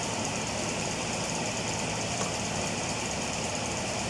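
Steady mechanical drone with a low hum, like an engine idling, running evenly throughout.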